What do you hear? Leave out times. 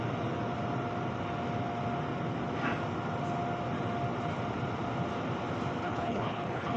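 Inside an electric commuter train, the train runs with a steady rumble and a constant hum.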